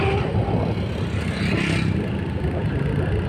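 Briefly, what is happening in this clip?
Vehicle running along a paved road, with wind buffeting the microphone.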